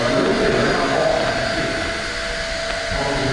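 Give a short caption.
Small electric RC micro-helicopters whirring in flight.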